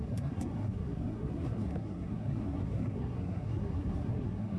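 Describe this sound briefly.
Cabin noise inside an Airbus A380 on final approach.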